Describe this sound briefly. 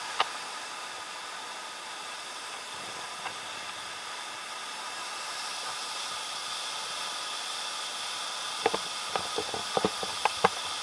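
Steady rushing noise of a waterfall and rapids.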